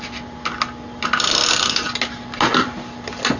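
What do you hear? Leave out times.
Card stock and paper handled on a cutting mat.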